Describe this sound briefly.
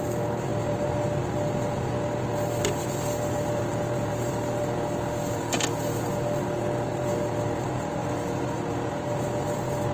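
A steady mechanical hum made up of several held tones, broken by a handful of brief sharp clicks.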